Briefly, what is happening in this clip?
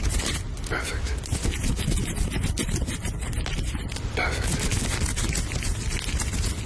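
Close-miked scratchy rubbing and crackling, made on one side of the listener as an ASMR hearing test.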